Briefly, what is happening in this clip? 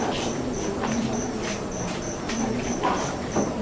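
Cricket chirping in a steady train of rapid, even, high-pitched pulses.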